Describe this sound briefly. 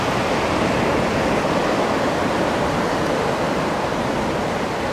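Small Black Sea waves breaking and washing up over the sand at the shoreline.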